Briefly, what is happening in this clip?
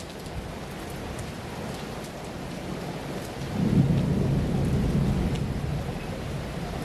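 Heavy rain falling steadily on a paved courtyard and buildings, with scattered sharp ticks of drops.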